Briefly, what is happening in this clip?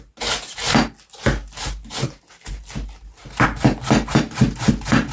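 A wide-bladed knife shredding a head of white cabbage against a wooden cutting board.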